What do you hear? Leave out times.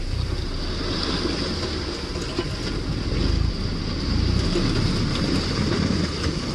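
Tractor engine running while its raised tipping trolley dumps a load of soil, the earth sliding and pouring out with a steady rushing noise over the engine's low rumble.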